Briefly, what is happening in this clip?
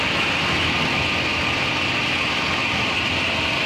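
Heavy-duty plastic scrap grinder running steadily, its rotor chopping plastic into granules with a loud, even noise.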